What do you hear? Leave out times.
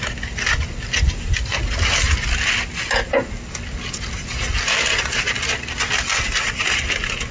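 Brown masking paper rustling and crinkling as it is handled and spread out, with scattered small clicks and two longer stretches of denser crackling.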